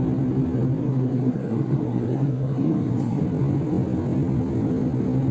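Steady cabin drone of a jet airliner in cruise, heard from a window seat near the wing-mounted turbofan engine: a constant rush of air with a low, even engine hum beneath it.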